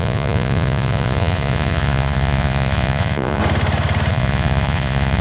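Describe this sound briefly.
Vespa Primavera 155 scooter's single-cylinder four-stroke engine idling steadily.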